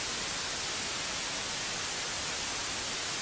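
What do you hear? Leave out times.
Loud, steady static hiss, even and unchanging, heavier in the treble than the bass, with no engine note or other distinct sound in it.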